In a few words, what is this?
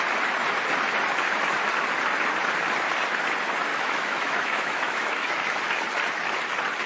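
audience applause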